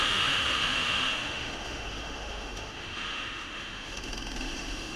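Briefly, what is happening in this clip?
KTM 300 two-stroke dirt bike engine running under the rider at speed, with a rush of wind noise.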